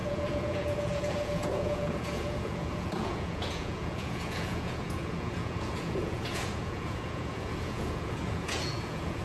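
Steady operating-room background hum with a few sharp clicks and knocks as supplies are handled at the back table, the loudest about two and a half seconds in. A faint steady tone stops about two and a half seconds in.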